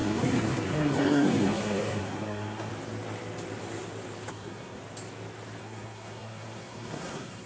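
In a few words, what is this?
vehicle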